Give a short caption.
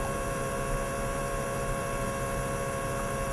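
42 kHz ultrasonic cleaner running with a glass container of water in its tank: a steady electrical hum with several constant higher tones.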